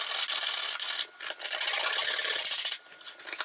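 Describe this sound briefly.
Small hand file scraping along the edges of 1/8-inch aluminium plate in repeated strokes with short pauses, filing off the CNC holding tabs.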